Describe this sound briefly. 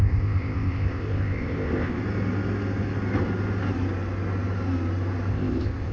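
Heavy diesel dump truck engines running, swelling under throttle several times.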